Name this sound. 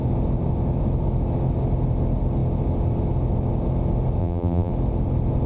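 airplane engine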